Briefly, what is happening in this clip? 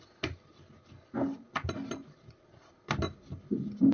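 Wooden rolling pin rolling out a ball of dough on a kitchen countertop, with repeated knocks and clatter as the pin is set down and worked back and forth.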